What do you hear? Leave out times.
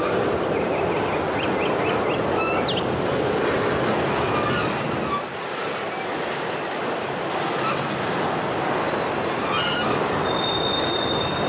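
Intermodal freight train rolling past, its flatcars loaded with highway trailers: a steady rumble of steel wheels on rail.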